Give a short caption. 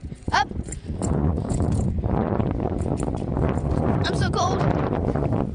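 Wind buffeting a phone's microphone while riding a bicycle.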